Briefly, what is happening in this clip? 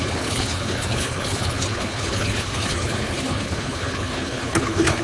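Water poured in a steady stream from an electric kettle into a saucepan over eggs, a continuous splashing fill.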